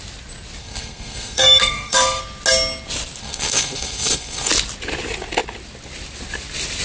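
A small metal latex spout being knocked into a rubber tree's bark below the tapping cut: four sharp, ringing metallic taps in about a second, followed by softer clicks and scraping.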